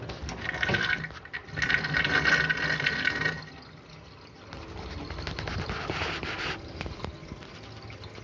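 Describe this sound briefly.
Sink water draining through a whirlpool vortex into a stainless steel drain, heard underwater through a plastic-wrapped camera.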